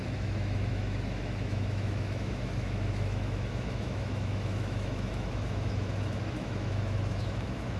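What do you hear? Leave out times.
Steady outdoor ambience: an even hiss over a continuous low hum, with no distinct events.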